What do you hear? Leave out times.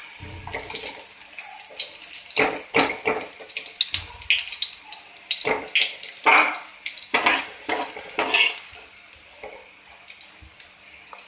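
Oil sizzling in a kadhai as fried onions are skimmed out.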